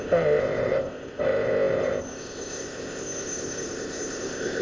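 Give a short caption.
Radio-controlled model dump truck and excavator running, with a steady engine-like rumble from their sound units.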